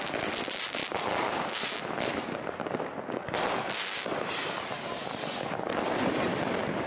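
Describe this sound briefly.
New Year's Eve fireworks: rockets and aerial shells bursting overhead in a dense, unbroken run of bangs and crackling.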